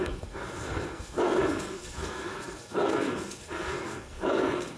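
Heavy breathing close to the microphone, with a loud breath about every second and a half.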